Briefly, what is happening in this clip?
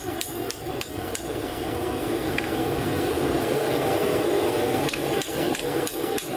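A hand sledge hammer strikes a red-hot leaf spring on a block anvil.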